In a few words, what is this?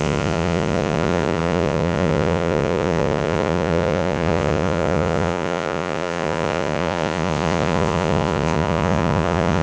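combine harvester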